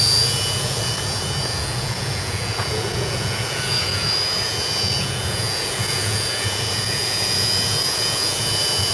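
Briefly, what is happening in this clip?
WLToys V931 scale RC helicopter's electric motor and rotor, a high whine over a low rotor hum.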